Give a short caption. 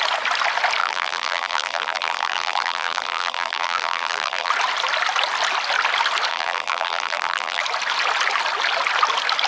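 A shallow stream running over rocks and stone slabs, a steady babble of water with a bright, hissing rush that never lets up.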